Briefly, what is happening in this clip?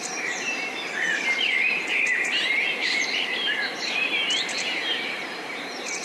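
Many small songbirds chirping and calling over a steady background hiss.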